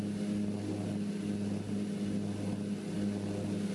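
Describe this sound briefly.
Propeller engine of a passenger plane at climb power just after takeoff, heard from inside the cabin.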